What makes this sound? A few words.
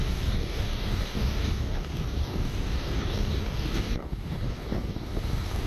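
wind noise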